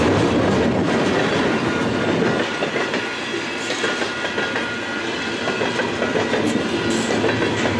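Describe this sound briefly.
Covered coil cars of a heavy 100-car freight train rolling past close by: a steady loud noise of steel wheels running on the rails.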